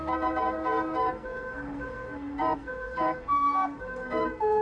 Turned by the hand of a woman in traditional dress.